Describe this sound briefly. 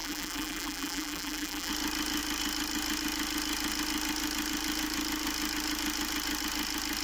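Four-cylinder common-rail diesel engine idling steadily.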